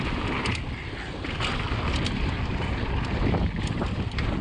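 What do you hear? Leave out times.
Wind rushing over the camera microphone, with the mountain bike's tyres rumbling over a dirt singletrack on a fast downhill run. The noise is loud and continuous, dropping briefly a few times.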